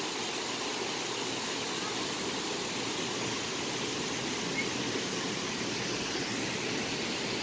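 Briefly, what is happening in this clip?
Steady rushing of a cascading mountain stream and small waterfall tumbling over rocks, its tone shifting abruptly a few times.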